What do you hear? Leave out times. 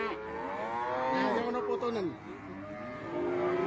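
Cattle mooing.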